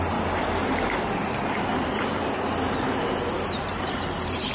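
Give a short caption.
Small birds chirping and calling over a steady outdoor background hiss.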